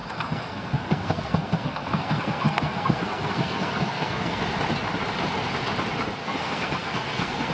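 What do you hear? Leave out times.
Steam locomotive hauling a train past.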